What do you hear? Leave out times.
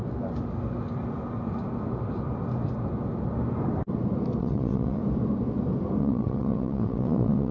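Running noise inside the passenger cabin of a Tobu 500 series Revaty limited express train in motion: a steady rumble of wheels, motors and air.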